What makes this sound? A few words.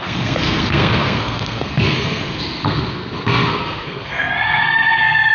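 basketball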